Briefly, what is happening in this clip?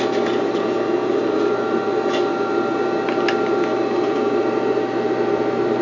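Steady electric hum of an industrial sewing machine's motor running without sewing.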